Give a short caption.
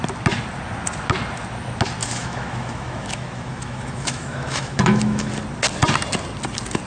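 Basketball bouncing on a concrete pad: a string of sharp, unevenly spaced thuds as the ball is shot, lands and bounces.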